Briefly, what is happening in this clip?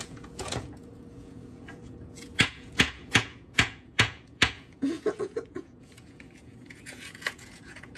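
Kitchen knife knocking on a wooden cutting board as jalapeños are cut.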